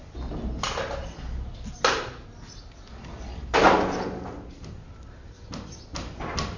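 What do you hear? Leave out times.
Wooden shuttering props and planks being knocked loose and dropped onto a timber pile as formwork is stripped from a concrete slab: irregular wooden knocks and clattering thuds. A few separate knocks come first.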